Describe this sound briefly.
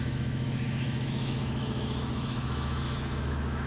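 LIRR diesel passenger train pulling out: a steady low diesel engine drone under wheel-on-rail rolling noise and intermittent clicks.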